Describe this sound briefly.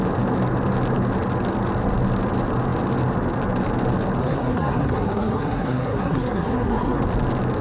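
Steady in-cabin road noise of a car cruising at highway speed on a wet expressway: tyre noise on the wet surface with a constant low engine and drivetrain hum.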